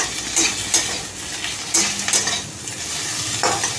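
A spatula stirring and scraping sliced onions and tomatoes around a metal kadhai, with a few sharp scrapes against the pan at irregular intervals over a faint steady sizzle of frying.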